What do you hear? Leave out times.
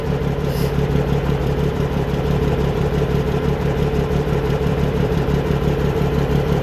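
Diesel grain truck engine idling steadily, loud and close, heard from right beside its exhaust.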